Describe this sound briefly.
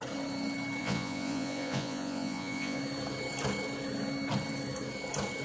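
Stepper motors (NEMA 17) of a homemade 3D printer driving the gantry and bed through a test move.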